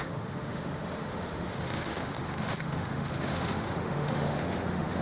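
Outdoor ambience: a steady low engine hum, with short high bird chirps and a few light clicks over it.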